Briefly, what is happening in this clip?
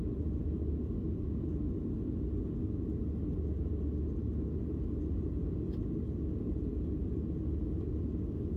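Cabin noise inside a Boeing 737-800 in its climb after takeoff: its CFM56-7B turbofan engines and the airflow make a steady, deep rumble.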